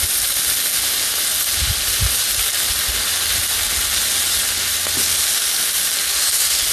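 Tri-tip steaks sizzling on a hot Blackstone flat-top steel griddle: a steady, even hiss of meat searing.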